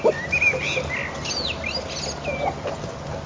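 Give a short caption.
Hens clucking repeatedly while feeding.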